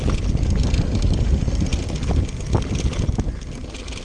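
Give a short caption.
Mountain bike descending a fast dirt trail: wind rushing over the microphone and tyres rumbling on dirt, with frequent clatter and knocks from the bike over bumps. It surges louder and eases with speed.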